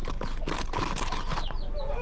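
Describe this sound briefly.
A wooden stick stirring and scraping a thick wet paste in a thin plastic cup.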